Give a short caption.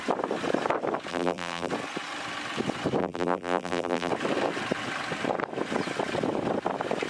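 Diesel farm tractor engine working under load, pulling a trailer of stone blocks up a rough dirt track, with wind buffeting the microphone.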